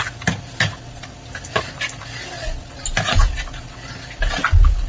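A plastic spoon stirring a thick creamy fruit salad in a plastic mixing bowl: scattered light ticks and scrapes of spoon on bowl, with a run of dull low thumps in the second half.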